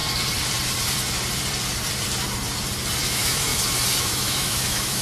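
Tuna burger patties sizzling steadily in hot oil in a frying pan.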